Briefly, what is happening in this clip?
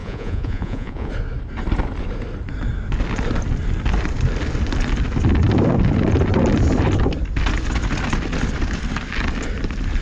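Norco Fluid full-suspension mountain bike on Maxxis Assegai tyres descending dirt singletrack.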